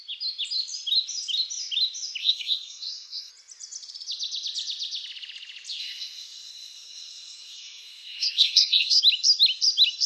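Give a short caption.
A songbird singing.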